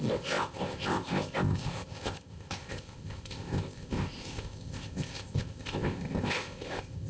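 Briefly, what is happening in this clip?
Spatula stirring and scraping a thick, wet chili-and-onion spice paste frying in oil in a large aluminium pot.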